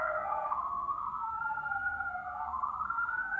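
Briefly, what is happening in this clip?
Emergency vehicle sirens in the background.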